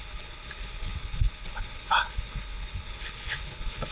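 A few faint, scattered clicks from working a computer's keys or mouse while a config file is edited.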